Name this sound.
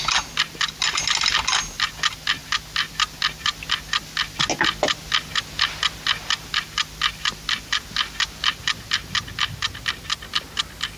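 clock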